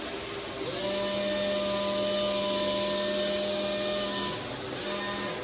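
Small electric motors and fans of a Taiyo/Tyco Typhoon RC hovercraft whirring with a steady whine and rush of air. The whine rises in pitch about half a second in as the motors speed up, holds steady, then dips and picks up again twice near the end.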